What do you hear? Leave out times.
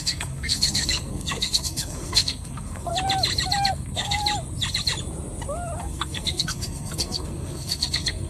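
Baby macaques giving short, high squeaky coo calls, each a quick rise and fall in pitch, repeated often and in little runs.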